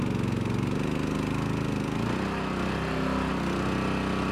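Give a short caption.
Mud Buddy mud motor's small gasoline engine running steadily, driving the canoe through shallow, weedy water, its pitch dipping and recovering slightly now and then.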